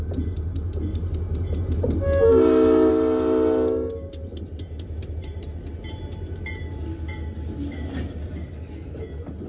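A diesel locomotive's Leslie RS-5T five-chime air horn sounds one loud blast about two seconds in, over the low drone of the locomotive's engine as it passes close. Then the freight cars roll by with a steady clicking.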